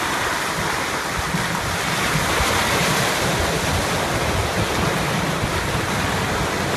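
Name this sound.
ocean waves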